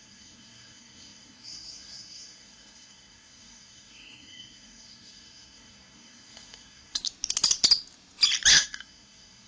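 Lutino rosy-faced lovebird giving a few soft, short high chirps. About seven and eight seconds in come two loud bouts of crackling, scratchy noise.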